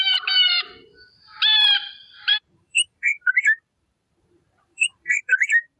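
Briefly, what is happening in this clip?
A sequence of recorded bird calls.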